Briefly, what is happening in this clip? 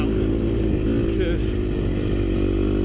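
KTM 350 XC-F dirt bike's single-cylinder four-stroke engine under way on a dirt trail, its pitch rising and falling again and again as the throttle is worked and gears change.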